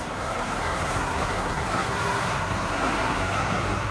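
Camper truck driving on, its engine running with a steady rumble under even road noise.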